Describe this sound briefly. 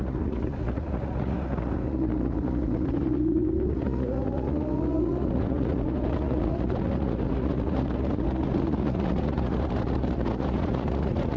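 Porsche 718 Boxster GTS at track speed, heard onboard: heavy wind buffeting on the microphone over road roar.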